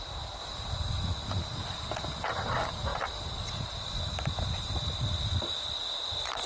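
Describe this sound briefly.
A steady high-pitched drone of insects such as crickets in prairie grass, with scattered clicks and taps over it.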